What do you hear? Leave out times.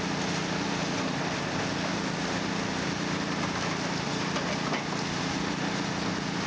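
Kobelco SK400DLC-10E high-reach demolition excavator's six-cylinder Hino diesel engine running steadily as the hydraulic demolition boom works, with a few faint knocks.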